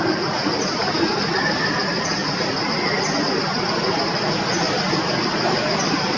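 Steady, high-pitched drone of an insect chorus, with a few brief, faint higher chirps scattered through.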